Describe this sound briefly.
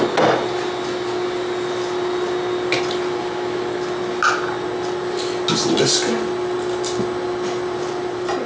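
Portable induction cooktop running with a steady hum while heating a saucepan of sugar syrup.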